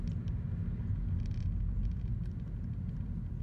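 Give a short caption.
Road noise inside a moving car's cabin: a steady low rumble of engine and tyres, with a couple of brief hisses.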